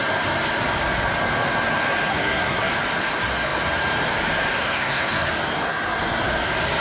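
Handheld hair dryer running steadily, blowing onto a freshly spray-painted motorcycle fairing to dry the paint: an even rush of air with a thin steady whine.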